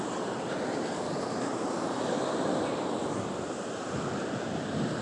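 Ocean surf washing up the beach, a steady rushing noise, with wind blowing across the microphone.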